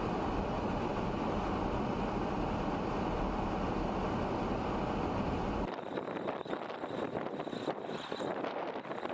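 Blizzard wind blowing hard across the microphone as a steady, loud rumble and rush. About five and a half seconds in it changes abruptly to a thinner, gustier wind hiss with less rumble.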